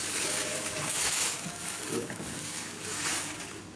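Rustling and crinkling of a white wrapping bag being pulled off a glass vessel. The rustling is loudest a little after a second in, then dies down.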